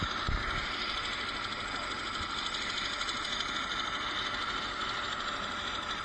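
Small turbine helicopter's engine running steadily at idle, a constant whine and rush. A single sharp thump about half a second in.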